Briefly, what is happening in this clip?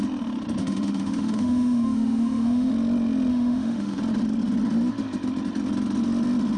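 KTM dirt bike engine running under way on a trail.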